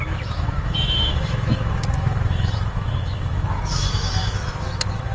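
Engine oil pouring from a jug through a funnel into the engine's filler, a steady low gurgle. An animal bleats twice, high-pitched, about half a second in and again about three and a half seconds in.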